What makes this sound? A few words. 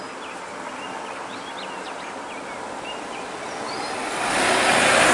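car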